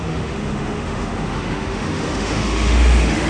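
Street traffic noise: a steady low rumble that swells to its loudest about two and a half seconds in.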